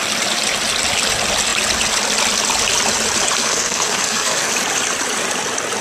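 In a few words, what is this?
stream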